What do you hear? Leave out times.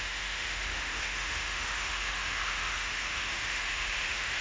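Märklin H0 model trains running on metal track.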